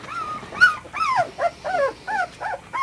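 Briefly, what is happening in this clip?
A litter of 24-day-old collie puppies whimpering and yipping.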